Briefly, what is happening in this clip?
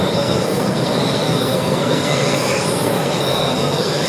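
Distant Shinkansen high-speed train on an elevated viaduct as a steady low rushing that eases slightly.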